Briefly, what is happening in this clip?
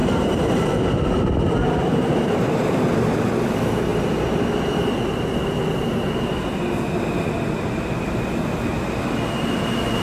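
A New York City Subway G train rolling into the station and slowing.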